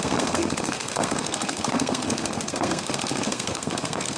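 Paintball markers firing fast strings of shots, a rapid steady popping, with a few louder single cracks standing out now and then.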